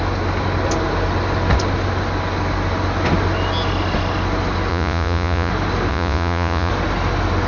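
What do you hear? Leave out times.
Engine running steadily with a low hum.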